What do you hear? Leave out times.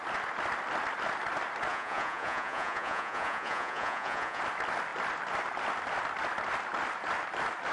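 A large audience applauding, a long steady ovation of many hands clapping.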